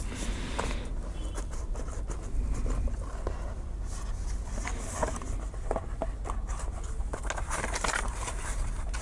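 Cardboard box of an LED headlight bulb kit being opened and its paper manual handled: faint scattered rustles, scrapes and light taps.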